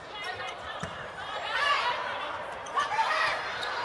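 Arena crowd voices, with a couple of sharp hits of a volleyball being struck in a serve and rally, about a second in and again near three seconds.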